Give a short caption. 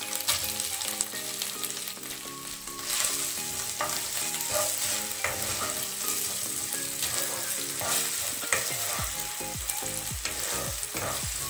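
Chopped tomato sizzling in hot mustard oil in a kadai, with a steady frying hiss, while a wooden spatula stirs and scrapes the pan.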